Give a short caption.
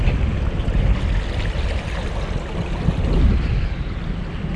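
Small waves washing and swirling against jetty rocks, with wind buffeting the microphone as a steady low rumble.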